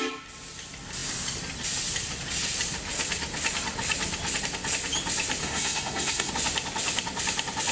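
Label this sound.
steam locomotive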